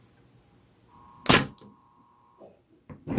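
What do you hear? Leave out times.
Spring-loaded desoldering pump (solder sucker) clearing molten solder from motherboard through-holes.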